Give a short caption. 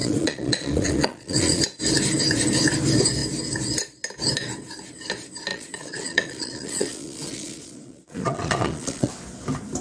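A spoon stirring starch slurry in a small glass bowl, clinking and scraping against the glass in many short strokes, over a steady low hum.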